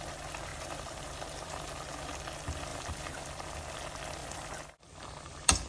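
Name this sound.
cooking pot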